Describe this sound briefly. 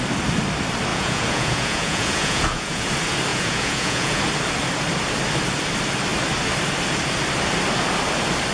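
Heavy thunderstorm rain and strong wind: a loud, steady, dense rushing hiss.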